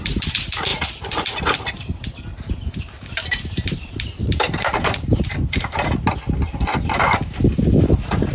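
Irregular metallic clinks and knocks as a rusty steel car steering rod is handled and clamped in the steel vise of an abrasive chop saw that is not running.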